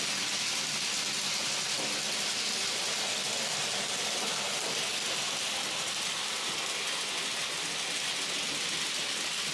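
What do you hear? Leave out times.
TT-scale model train of Roco tank wagons rolling past on the track: a steady rushing rattle of the wagons' wheels on the rails.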